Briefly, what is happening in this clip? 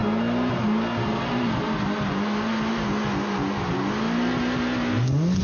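A BMW doing a burnout: the engine is held high in the revs with its pitch wavering slightly while the spinning rear tyres hiss on the asphalt.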